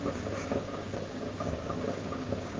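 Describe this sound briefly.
Pencil drawing on paper: faint scratching strokes of the graphite tip.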